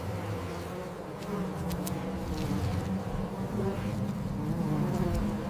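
Steady low buzzing of many insect wings, several drones overlapping, from hornets and honeybees massed together, with a few faint clicks.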